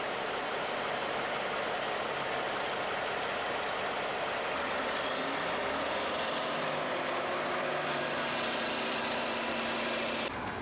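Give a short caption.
Heavy truck engines and a rotary snowblower running steadily while the blower loads snow into a dump truck.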